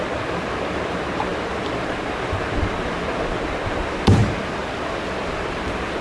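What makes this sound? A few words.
click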